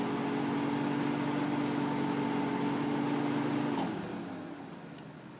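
Car's power window motor humming steadily as it drives the driver's door glass up, stopping with a click as the glass closes about three and a half seconds in, then dying away.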